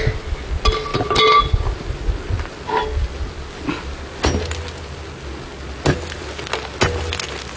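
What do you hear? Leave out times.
A metal bar chopping at frozen lake ice to open a hole for drawing water: repeated sharp strikes, each with a brief clinking ring.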